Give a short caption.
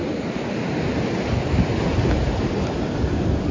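Surf.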